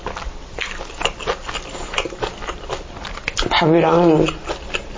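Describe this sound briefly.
Close-miked chewing and biting of food, with many small wet mouth clicks.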